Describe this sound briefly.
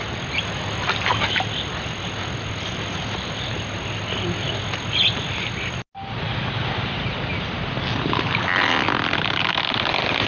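Outdoor waterside background with scattered small clicks.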